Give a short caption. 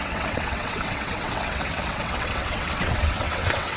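Small stream trickling and splashing over rock ledges into a shallow pool, a steady rush of water.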